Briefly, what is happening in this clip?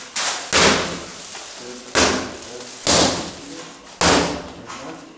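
Boxing gloves striking a trainer's focus mitts during a pad warm-up: nine sharp smacks at an uneven pace, some landing in quick pairs, each echoing briefly in the room.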